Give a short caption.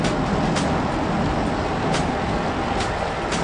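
Strong wind buffeting the microphone in a steady rumble, with a few faint clicks scattered through it.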